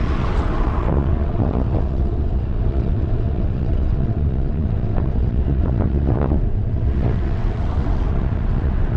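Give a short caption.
Wind buffeting an action camera's microphone on a moving bicycle: a steady low rumble.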